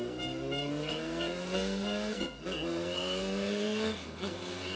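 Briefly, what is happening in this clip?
Race car engine accelerating hard, its pitch climbing steadily.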